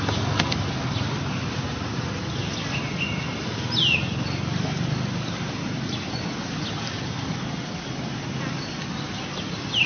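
Outdoor ambience with a steady low rumble and a thin, steady high-pitched whine. Two short calls drop sharply in pitch, one about three and a half seconds in and one near the end.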